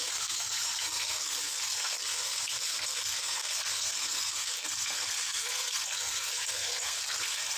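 Masala-coated fish pieces shallow-frying in hot oil in a non-stick kadai, still on their first side: a steady sizzle dotted with small pops and crackles.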